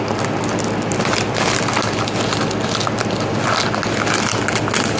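A foil-lined plastic wrapper being handled and folded by hand, crinkling with scattered small crackles.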